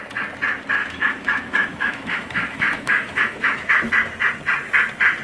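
Steam-locomotive chuffs at a steady pace of about four a second, played through the small speaker of a sound-fitted model pannier tank locomotive as it runs with its coaches, over a faint low running rumble.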